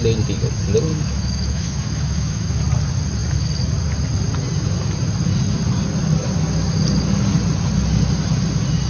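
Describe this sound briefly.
Steady high-pitched drone of insects, over a low steady rumble, with a few faint clicks.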